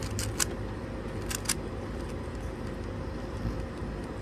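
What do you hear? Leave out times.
Plastic 3x3 Rubik's cube being turned by hand: sharp clicks as the layers snap round, at irregular intervals and sometimes in quick runs of two or three.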